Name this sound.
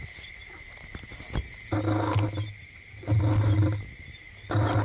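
dog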